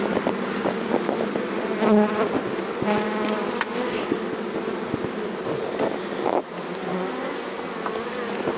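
Swarm of disturbed honeybees buzzing around a comb being taken from their hive, a steady hum that swells louder about one and a half and two and a half seconds in, with a few light knocks.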